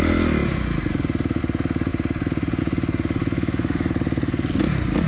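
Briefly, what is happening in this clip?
2021 Suzuki RM-Z250 dirt bike's four-stroke single-cylinder engine, heard from on the bike while riding.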